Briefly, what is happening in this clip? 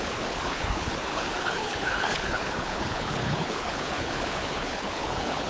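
Surf breaking and washing up a sandy beach, with wind noise on the microphone.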